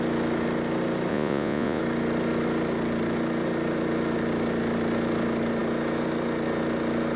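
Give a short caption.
Harbor Freight band sawmill's gas engine running steadily under load as the band blade cuts lengthwise through an oak log.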